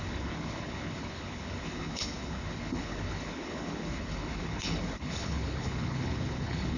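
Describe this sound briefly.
Clear slime wrapped around a squishy being poked and squeezed by hand.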